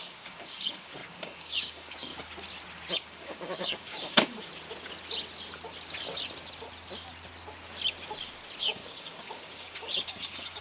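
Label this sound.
bird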